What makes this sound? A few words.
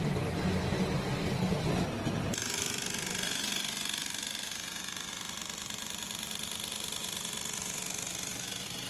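factory machinery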